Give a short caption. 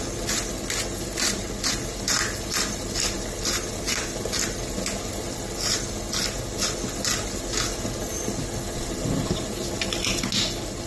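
Pot of minced beef and gravy simmering on a gas hob, bubbles popping in irregular sharp clicks over a steady low hiss as the sauce reduces.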